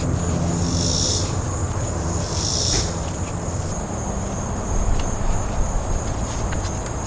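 Insects trilling steadily in a high, even tone, swelling briefly twice, with a short low rumble about four and a half seconds in.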